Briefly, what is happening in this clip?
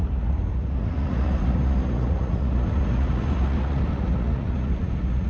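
Diesel engines of loaded logging trucks and other traffic moving through an intersection.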